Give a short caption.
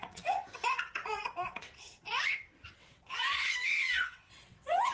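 A baby laughing over and over in short bursts.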